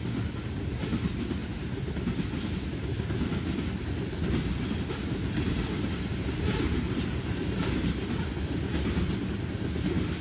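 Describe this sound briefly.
Freight train tank cars rolling past close by: a steady rumble of steel wheels on the rails, with repeated clicks as the wheels pass.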